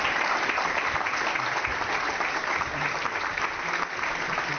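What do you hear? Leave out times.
Audience applauding.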